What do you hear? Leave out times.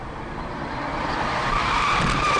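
Dashcam audio of a car driving in traffic: loud, steady road and wind noise.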